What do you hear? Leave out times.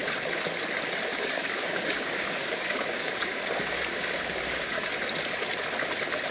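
Water running at a garden pond: a steady, even trickling flow that does not change.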